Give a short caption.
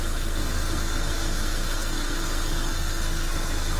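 Engine idling steadily: a constant low hum with a light hiss over it, unchanging throughout.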